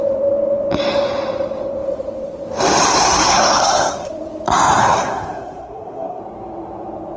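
A person's heavy breathy sighs: a faint breath about a second in, then a long loud exhale lasting over a second, and a second sudden, shorter one that fades away. A faint steady hum runs underneath and stops partway.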